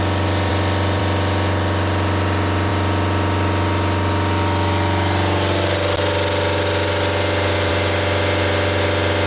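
Truck diesel engine idling steadily, heard close up in the open engine compartment, running again after its broken wiring connector near the radiator has been repaired.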